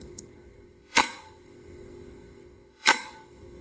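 Layered snap-and-snare hit from a soloed drum group, heard twice about two seconds apart, each a sharp crack with a short tail. It plays through a hard-knee compressor with the ratio turned up to about 14:1, and the snap starts to dull out.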